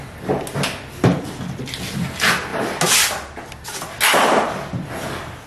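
A steel taping knife scraping Durabond 90 setting compound off a mud board and spreading it onto the wall, in several separate scraping strokes.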